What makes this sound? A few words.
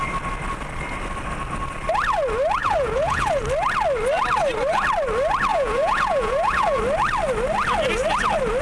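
police siren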